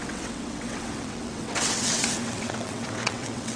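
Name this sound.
camera handling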